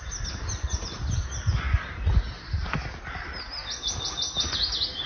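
Songbirds singing in woodland: a run of quick falling notes in the first second or so, then a fast trill of repeated high notes about four seconds in. Soft thuds of a walker's footsteps on a dirt path lie underneath.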